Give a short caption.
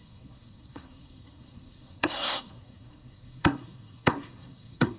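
Steady high-pitched chirring of insects, with about fifteen short clinks and knocks of things being handled scattered through it.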